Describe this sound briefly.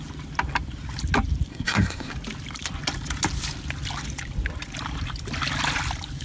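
Shallow muddy water sloshing and trickling as someone wades and feels for fish by hand, with a scatter of sharp splashy clicks.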